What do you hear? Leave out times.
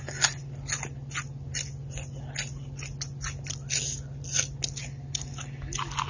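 Hot chips being chewed close to the microphone.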